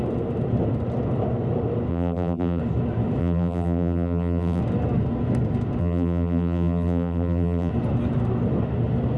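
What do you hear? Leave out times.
Steady running noise of a train at speed heard from inside the passenger car: a continuous low rumble of wheels on the track, with a faint steady high tone above it.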